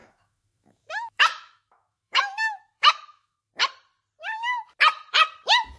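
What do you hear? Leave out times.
Boston terrier puppy barking in many short, high-pitched yaps that come in quick clusters.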